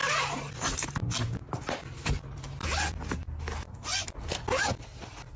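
Close-up packing sounds: a fabric travel bag and its zipper being handled, in a series of short rasping swishes, with two sharp clicks about one and a half seconds in.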